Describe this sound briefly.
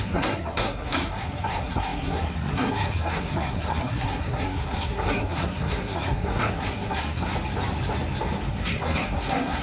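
Mechanical power hammer striking a red-hot steel billet in rapid repeated blows over the steady rumble of the running machine, forging a hammer head.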